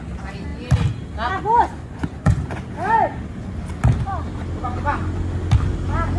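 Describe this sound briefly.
A volleyball being struck by hands and forearms in a rally.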